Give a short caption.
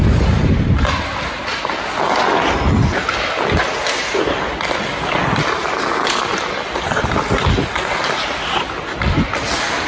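Ice hockey skates scraping and carving on rink ice, with a stick knocking the puck and repeated thuds and knocks.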